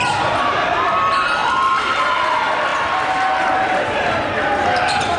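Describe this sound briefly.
Live court sound of a basketball game in a gymnasium: the ball bouncing on the hardwood floor again and again, under a steady mix of players' and spectators' voices in the hall.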